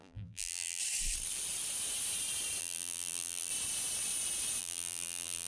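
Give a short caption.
Road bike's rear wheel spinning freely, its freehub ratchet buzzing as a steady high whirr that slowly falls in pitch.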